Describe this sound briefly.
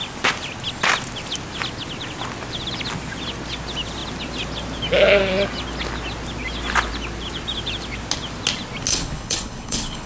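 Chickens calling.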